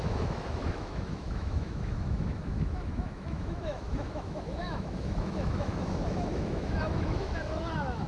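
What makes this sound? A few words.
wind and surf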